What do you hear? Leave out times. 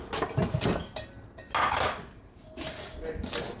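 A spatula knocking and scraping in a skillet as thick pot pie filling is stirred.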